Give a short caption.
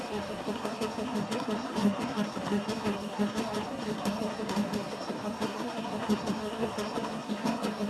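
Metal lathe running steadily with a thread tap spinning in its chuck, hobbing teeth into a gear blank that turns against it on the toolpost: a continuous machine hum with a fast, even rattle of metal cutting and gearing.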